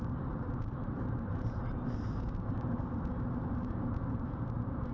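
Steady road and engine noise inside a moving car's cabin: a continuous low rumble of tyres and motor at cruising speed.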